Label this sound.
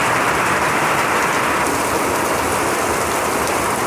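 rain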